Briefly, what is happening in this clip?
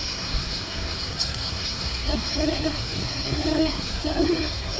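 An owl hooting.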